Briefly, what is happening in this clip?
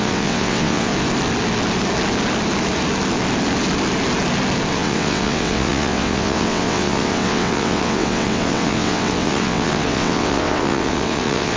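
Vermeer TG7000 tub grinder running under load, its engine and hammermill grinding logs and wood waste with a loud, steady mechanical din.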